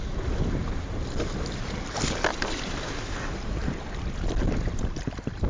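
Wind buffeting the microphone with heavy low rumbling, over water rushing and splashing as a Hobie Adventure Island sailing trimaran drives through 2 to 3 ft chop. A louder hiss of spray comes a little under two and a half seconds in.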